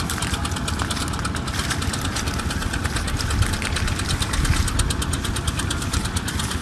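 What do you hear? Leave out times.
An engine running steadily in the background, with a low rumble.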